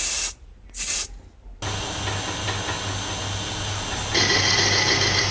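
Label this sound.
bench grinder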